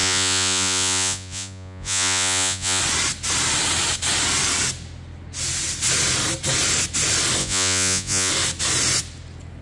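Central Pneumatic gravity-feed paint spray gun hissing in repeated trigger pulls as it sprays paint. The bursts run from about one to three seconds with short breaks between them and stop shortly before the end, over a steady low hum.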